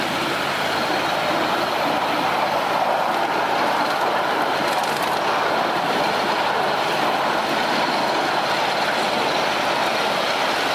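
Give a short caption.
Miniature ride-on train running steadily along its track, heard from a riding car: a continuous rumble of the cars' wheels on the rails.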